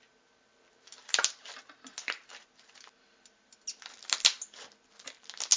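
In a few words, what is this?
slime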